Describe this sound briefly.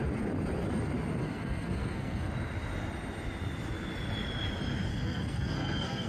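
McDonnell Douglas F-15C Eagle's twin turbofan jet engines on landing and rollout.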